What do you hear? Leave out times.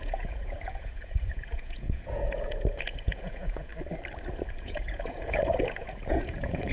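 Muffled underwater sound through a waterproof camera housing: swimmers stirring the water, with gurgling swells and a few sharp knocks scattered through.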